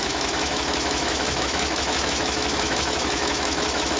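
An engine idling steadily, with a fast even pulse and a steady hum over it.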